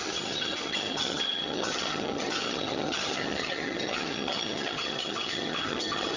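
Hammer blows on a red-hot steel horseshoe over an anvil's horn, a few a second, each leaving a high metallic ring, over a steady rushing noise.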